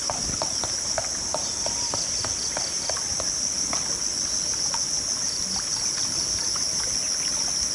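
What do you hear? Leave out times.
Steady, high-pitched chorus of insects trilling.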